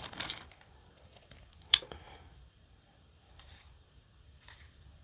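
Foil booster-pack wrapper crinkling as the trading cards are slid out, fading within the first second. A single sharp tap comes about two seconds in, followed by faint, soft rustles of the cards being handled.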